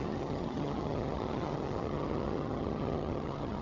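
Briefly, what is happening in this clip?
Steady, loud noise of surf along the shore and wind on the microphone, heaviest in the low end.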